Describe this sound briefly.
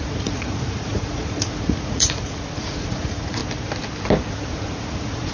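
A handful of small, sharp clicks and taps from metal watchmaker's tools handling the parts of a chronograph watch movement.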